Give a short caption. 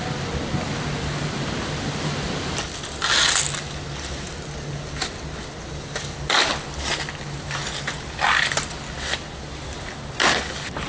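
Dry coconut fronds crunching and rustling in several short, loud bursts, over a steady low hiss.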